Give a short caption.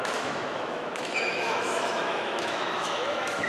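Badminton rackets striking a shuttlecock during rallies.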